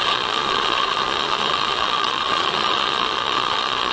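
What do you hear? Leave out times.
Kawasaki Versys-X 250's parallel-twin engine running at a steady highway cruise, an even drone with unchanging pitch, mixed with wind and road noise.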